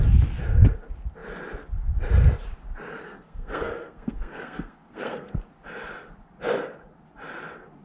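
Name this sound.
breathing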